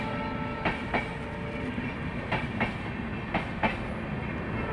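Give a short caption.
Jodhpur–Indore Express passenger train passing close by at speed: a steady rumble of coaches on the rails.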